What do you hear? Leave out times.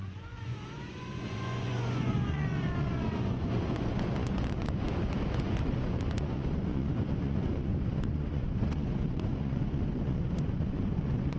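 Car engine running while driving, under heavy wind noise buffeting the microphone.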